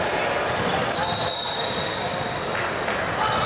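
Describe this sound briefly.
Basketball being played in a large gymnasium: indistinct voices of players and spectators echoing in the hall, with a ball bouncing on the hardwood floor.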